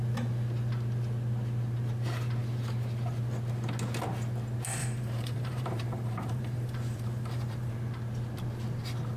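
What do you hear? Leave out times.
A few faint, scattered clicks and taps as plastic fuel-line quick-connect fittings are handled and pushed back onto a fuel filter, over a steady low hum.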